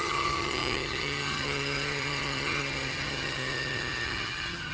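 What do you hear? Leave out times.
Ohvale mini GP bike's small single-cylinder engine running hard on a lap.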